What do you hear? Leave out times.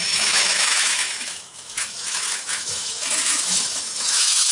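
Loose steel bolts clattering and jingling against each other as loads are emptied out of an octagonal metal barrel into plastic baskets.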